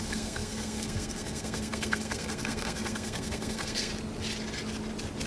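Paper napkin wiped back and forth over a desktop CPU's metal lid, cleaning off old thermal paste residue with alcohol-based surface cleaner: a soft, scratchy rubbing with many small scrapes.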